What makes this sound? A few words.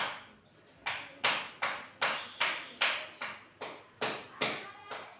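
tapping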